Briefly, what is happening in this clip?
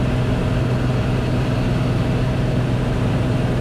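Steady drone of a Beechcraft A36 Bonanza's piston engine and propeller in flight, heard inside the cockpit, with a strong low hum.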